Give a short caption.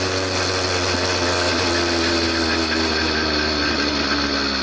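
A few clicks and knocks.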